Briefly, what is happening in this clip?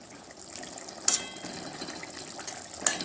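A fish curry broth with bottle-gourd greens bubbling at a boil in a metal kadai. A metal spatula clinks and scrapes against the pan several times.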